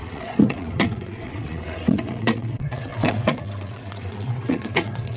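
Liquid being poured into a large aluminium pot of steaming milk, over a steady low rumble, with sharp metal clinks and knocks of a ladle against the pot every half second to a second.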